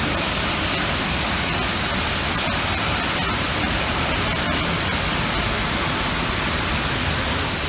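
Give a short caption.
Steady, even hiss of ambient noise.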